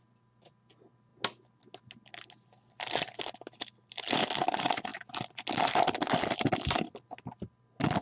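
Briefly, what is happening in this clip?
A foil trading-card pack being torn open and its wrapper crinkled.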